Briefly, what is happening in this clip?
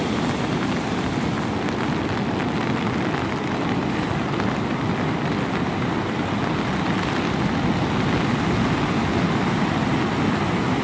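Heavy ocean surf: large waves breaking and rolling in as whitewash, a steady rushing noise with no letup.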